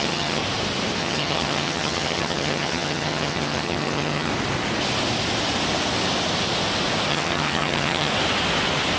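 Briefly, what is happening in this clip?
Loud, steady rush of a waterfall and the churning rapids below it.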